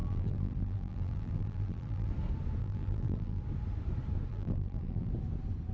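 Airflow buffeting the microphone of a glider-mounted camera in flight, a steady loud rumble. A faint thin tone sits underneath and drifts slowly lower in pitch.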